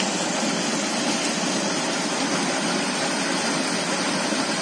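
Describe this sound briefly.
Steady rushing of river water spilling over a small concrete weir.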